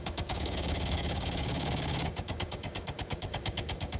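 Impact sprinkler spraying water, its arm ticking. There is a steady spray hiss with faint rapid ticking at first, then from a little past the middle a clear, even ticking at about eight ticks a second.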